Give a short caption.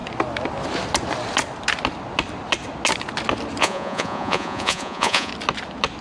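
A hatchet chopping down the length of a wooden stave, a hazel bow stave, held upright on a log chopping block.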